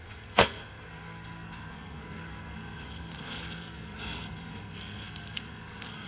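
Rustling and scraping of a cloth sack being handled and set down on grassy ground, over a steady low hum. A single sharp click about half a second in is the loudest sound.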